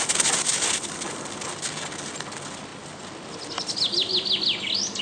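Footsteps crunching in snow fade out in the first second. About three and a half seconds in, a small songbird sings a quick run of about eight short descending notes, ending in a rising and a falling note.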